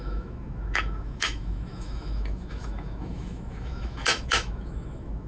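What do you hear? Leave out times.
Small hammer tapping a wooden hand plane to set its blade: sharp knocks, often in quick pairs, coming in irregular clusters.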